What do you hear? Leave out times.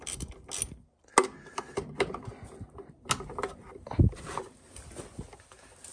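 Ratchet wrench clicking in quick, irregular runs with short pauses as it backs out the starter's mounting bolts.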